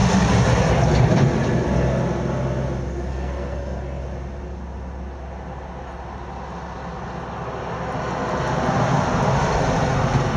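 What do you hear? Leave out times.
Road traffic passing: the rushing tyre noise of vehicles swells and fades several times.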